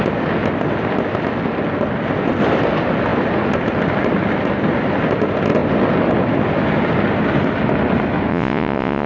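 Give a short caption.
Many fireworks and firecrackers going off at once, blending into a dense, unbroken crackle with sharper bangs standing out here and there.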